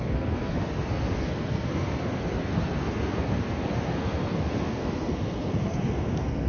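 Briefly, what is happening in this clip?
Ocean surf breaking and washing up a beach.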